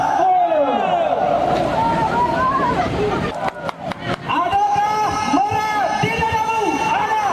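A loud, high-pitched voice in long, arching notes, over crowd babble. A short run of sharp clicks and dropouts cuts in about three and a half seconds in.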